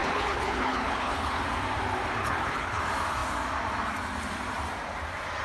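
Steady low rumbling background noise with a hiss, easing off slightly towards the end.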